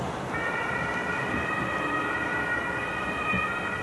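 Distant fireworks going off in a few dull low bangs over steady crowd and outdoor noise, with a steady high-pitched whine setting in about half a second in and holding.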